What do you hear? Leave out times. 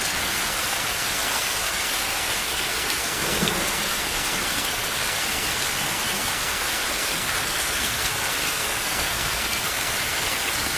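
Heavy rain falling steadily and densely, with low rumbles of thunder.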